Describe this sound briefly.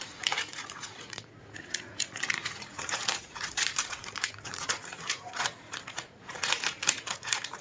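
Clear plastic bags crinkling and rustling as hands handle them and press them down, in irregular crackly bursts with a couple of short pauses.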